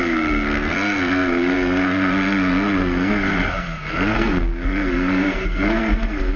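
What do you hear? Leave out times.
A motocross dirt bike's engine racing around a track, heard from the rider's own bike, its revs rising and falling again and again as the rider shifts and works the throttle through turns, with several brief drops where the throttle is shut off. A steady rush of wind and track noise runs underneath.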